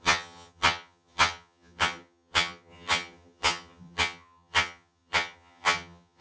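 Blacksmith's hand hammer striking a red-hot steel bar on an anvil, forging a holdfast: steady, even blows about two a second, each with a short metallic ring.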